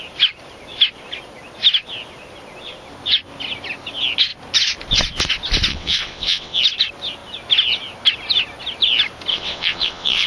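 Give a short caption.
Purple martin nestlings begging.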